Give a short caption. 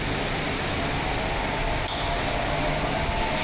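Steady hiss of assist gas jetting from a robot-mounted laser cutting and welding head working on metal parts.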